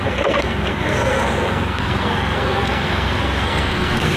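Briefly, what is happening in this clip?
Linde E16L electric forklift driving past over block paving.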